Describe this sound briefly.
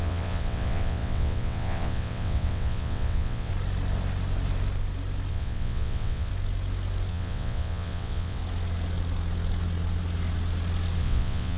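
Cessna 152's four-cylinder Lycoming engine running at low power while taxiing, heard from inside the cockpit as a steady low drone.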